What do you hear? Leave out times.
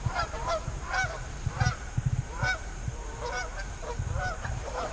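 A small flock of geese flying over and honking.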